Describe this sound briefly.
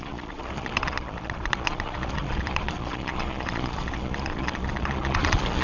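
Hardtail mountain bike riding over dry dirt singletrack: a steady rush of tyre noise over dirt and leaf litter, with constant rattling clicks and wind on the microphone.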